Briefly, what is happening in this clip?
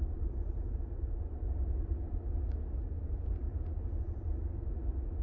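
Car driving along at a steady pace, heard from inside the cabin: a steady low rumble of engine and road noise.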